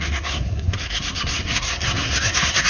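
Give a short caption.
Sandpaper on a hand-held sanding disc scraping over a hardwood axe handle in quick, repeated strokes.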